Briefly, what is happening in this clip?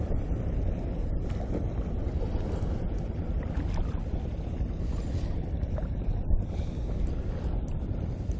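Wind buffeting the microphone as a steady low rumble over the wash of sea waves.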